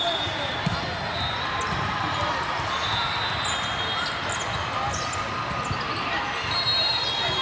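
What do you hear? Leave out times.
Busy, echoing hall of a multi-court volleyball tournament: continuous chatter of many voices, with sharp ball hits and short high-pitched squeaks scattered through it.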